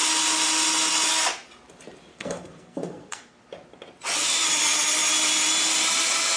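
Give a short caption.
Cordless drill driving a 5/16 UNF tap into threaded holes in a steel pedal tower, chasing rust and blasting sand out of the threads.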